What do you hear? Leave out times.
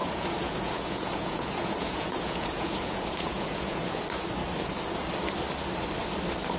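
Button mushrooms frying in hot oil in a wok: a steady sizzling hiss with irregular sharp crackles and pops.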